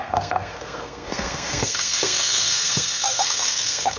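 A few light clicks, then a steady hiss that starts about two seconds in and stops just before the end.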